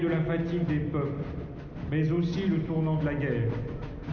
Fourneyron, Saint-Étienne, France - St-Etienne - 11/11/2017
St-Etienne - Loire
Place Fourneyron
Cérémonie du 11 novembre 2017